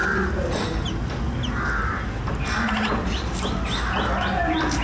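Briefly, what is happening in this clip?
Bulbuls chirping.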